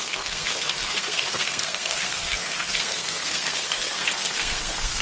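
Low-flow waterfall spattering onto rock and a metal walkway from behind the falling water: a steady hiss full of tiny drops hitting. A low rumble joins near the end.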